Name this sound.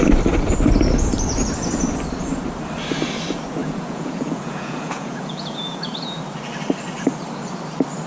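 clicks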